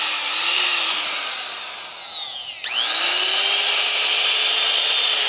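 Makita M3700 palm trimmer (trim router) running with no load, a high motor whine. It slows down, is switched on again about two and a half seconds in and comes straight back up to speed, then begins to slow again at the very end.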